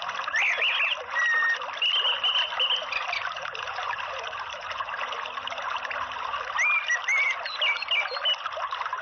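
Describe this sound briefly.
Steady rush of flowing water.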